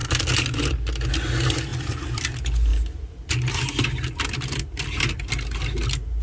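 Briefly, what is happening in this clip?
Plastic clicks, snaps and rattles of a Tobot transforming car-robot toy being folded by hand into robot form.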